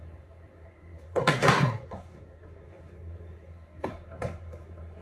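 Plastic casing parts and a screwdriver being handled while an embroidery machine is taken apart: a short rattling clatter about one and a half seconds in, then two light clicks about three and a half seconds in, over a steady low hum.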